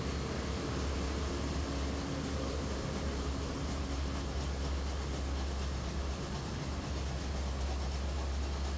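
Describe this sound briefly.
Bulk carrier's engine room machinery running: a loud, steady din with a deep constant hum underneath and a few steady tones above it.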